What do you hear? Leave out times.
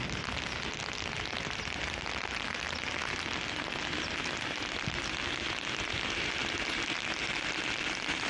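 Steady rain falling on wet pavement.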